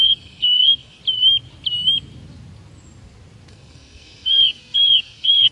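Bird calling: five short, loud whistled notes in quick succession, then after a pause of about two seconds three more arched whistles.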